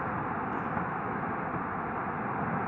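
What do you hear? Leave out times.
Steady roar of a newly calved iceberg breaking up and rolling over, its ice and spray crashing into the fjord water.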